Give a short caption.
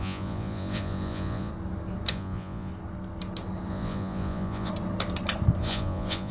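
Light metal clicks and taps as the steel parts of an AGA N62 valve stem seal tool are handled and seated on a BMW N62 cylinder head: a few single clicks.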